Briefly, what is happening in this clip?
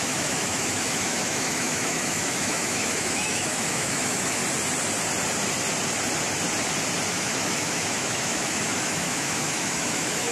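Heavy tropical downpour: rain pouring down steadily as a loud, even hiss.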